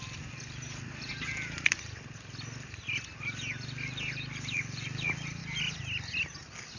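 Small birds chirping over and over in short, high, falling notes above a steady low hum, with one sharp click a little before two seconds in.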